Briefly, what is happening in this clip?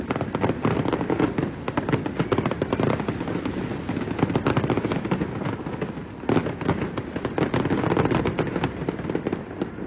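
Aerial fireworks display: a dense, continuous barrage of shell bursts and crackling that comes in waves, with several heavier volleys.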